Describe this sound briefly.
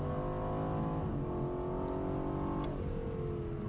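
2020 Aston Martin Vantage's AMG-derived 4.0-litre twin-turbo V8 under hard acceleration, heard from inside the cabin: the engine note climbs in pitch and drops sharply at each quick upshift, many times over. At every shift the ignition cuts for an instant to let the gear change happen.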